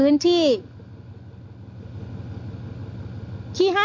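A steady low rumble of a diesel train engine idling, growing slightly louder, between short bursts of a woman's voice.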